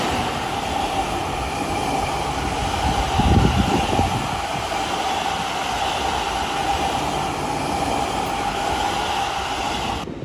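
Unpowered Seibu 40000 series commuter cars being hauled past at close range, wheels rolling steadily on the rails with a steady hum and a few low thumps about three seconds in. The sound drops away suddenly near the end.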